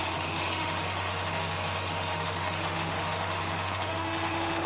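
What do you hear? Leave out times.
Motor scooter's engine running steadily while riding.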